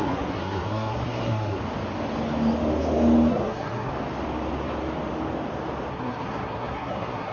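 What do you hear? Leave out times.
Street traffic.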